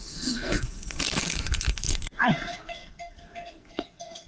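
Foil snack packet crinkling in a child's hands for about two seconds, then cutting off suddenly.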